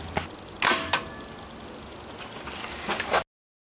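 A spring-powered Mars 86 air rifle fires a single 4.4 mm lead ball, one sharp shot about a second in, followed by a lighter click. It is a low-powered shot of about 200 feet per second.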